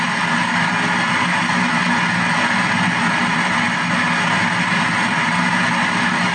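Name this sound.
radio static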